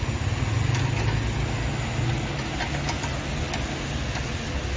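Steady low mechanical hum, with a few light clicks as a hose fitting on a coffee machine's pump is handled and refitted.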